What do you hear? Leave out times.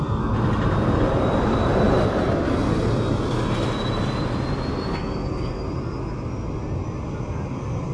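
Alexander Dennis Enviro 500 Hybrid double-decker bus pulling away and passing close.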